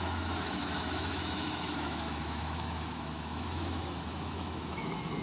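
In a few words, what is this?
truck engine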